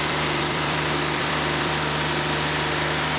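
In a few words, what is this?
sawmill engine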